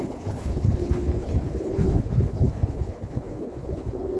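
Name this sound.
pigeon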